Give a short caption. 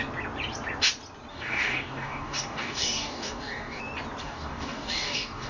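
Small songbirds chirping and twittering in quick short notes, with a few sharper louder calls, over a steady low hum.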